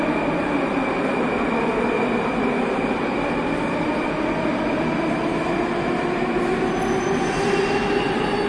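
Moscow Metro train running through the station, a steady loud rumble with a motor whine that slowly shifts in pitch, and faint high wheel squeal sliding down about two-thirds of the way through.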